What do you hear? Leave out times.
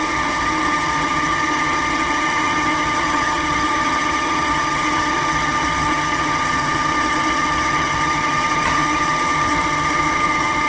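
Electric heat gun running steadily, its fan motor giving a constant hum over the rush of blown air as it heats a circuit board's lead-tin solder.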